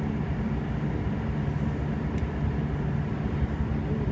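Fokker 50 twin-turboprop airliner heard from inside the cabin while taxiing: a steady low drone from the engines and propellers at low power.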